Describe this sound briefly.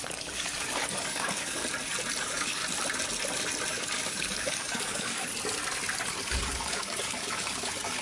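Running water, a steady trickling and splashing.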